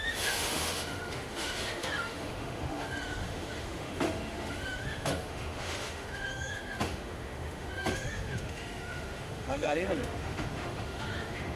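Freight train of covered hopper cars rolling past close by: a steady rumble of wheels on rail, broken by short, recurring high squeals from the wheels and a few sharp clicks. The squeal is put down by an onlooker to a noisy wheel bearing.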